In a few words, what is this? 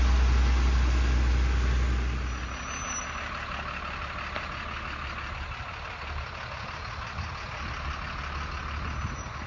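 truck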